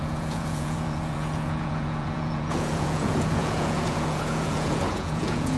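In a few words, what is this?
truck engine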